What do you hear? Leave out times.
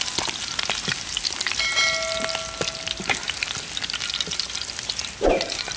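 Small puti fish frying in hot oil in a pan.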